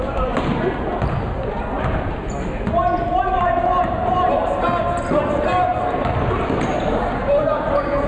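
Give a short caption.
Basketball dribbled on a hardwood gym floor during live game play, the bounces echoing in the gym, under a steady wash of voices from players and spectators.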